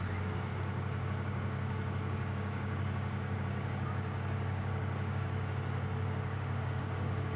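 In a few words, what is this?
fire truck engine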